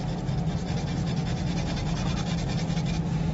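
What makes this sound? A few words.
pencil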